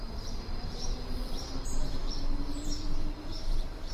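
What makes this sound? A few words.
bird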